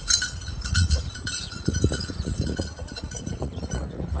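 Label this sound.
goat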